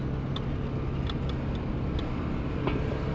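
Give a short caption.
City street traffic.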